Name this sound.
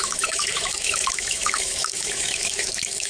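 water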